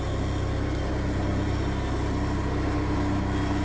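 All-terrain vehicle's engine running steadily, heard from inside the cab, with a low hum and a constant steady tone.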